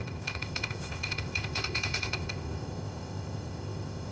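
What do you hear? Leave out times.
Light tapping and clicking of a silicone pastry brush dabbing sauce onto pizza dough and knocking against a ceramic sauce bowl.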